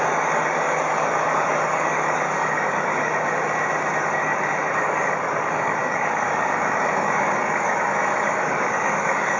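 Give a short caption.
The diesel engine of a 1994 International 8200 tandem truck tractor idling steadily.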